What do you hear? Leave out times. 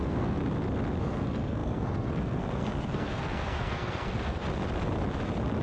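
Loud, steady wind rushing over the microphone of a wing-mounted camera on a weight-shift microlight trike in cruising flight, with the trike's pusher engine and propeller droning beneath it.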